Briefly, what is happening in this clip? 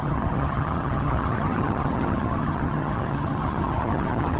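Steady rumble of road traffic on a city street, swelling now and then as vehicles pass.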